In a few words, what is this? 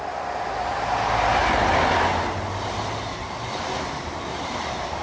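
train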